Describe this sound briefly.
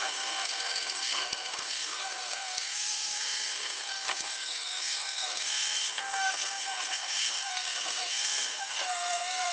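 Power grinder grinding on the steel body metal of a Range Rover Classic's rear wheel well.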